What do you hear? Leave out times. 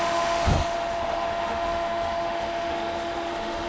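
Pool equipment pad running: the circulation pump motor and the heater give a steady whoosh with a steady whine, the sound of the system working properly after the actuator repair.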